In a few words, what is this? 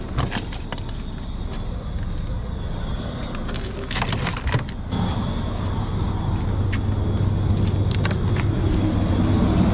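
vehicle engine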